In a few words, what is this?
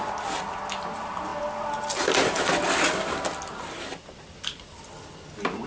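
popcorn bag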